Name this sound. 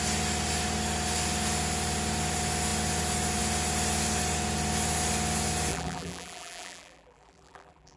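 cut-off tool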